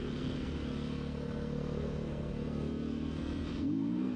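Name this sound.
dirt bike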